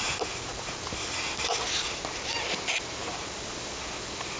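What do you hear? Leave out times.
A few sharp clicks and knocks over a steady faint hiss.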